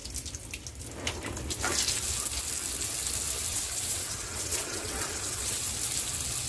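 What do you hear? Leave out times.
Jet of water spraying onto a bicycle's rear cassette and chain, rinsing the degreaser off the drivetrain.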